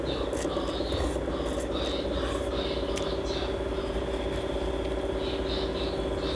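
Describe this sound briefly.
Close-miked eating of noodle soup: slurping and chewing, with a few sharp clicks of a spoon or chopsticks against a glass bowl.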